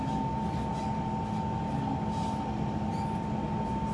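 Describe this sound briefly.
Kawasaki C151 MRT train running between stations: a steady rumble of wheels and motors.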